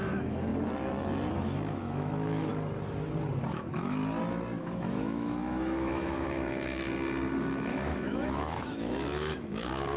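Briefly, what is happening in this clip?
Polaris RZR side-by-side race car's engine revving hard and falling off again and again as it races round a dirt track, its pitch sweeping up and down with the throttle.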